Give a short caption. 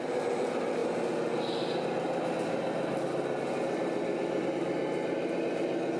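Radio-controlled model trucks running steadily, a continuous engine-like drone from their motors and sound units.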